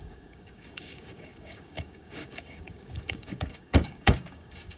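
Knife chopping a stewing hen in half: a few light knocks, then two hard chops about a third of a second apart near the end.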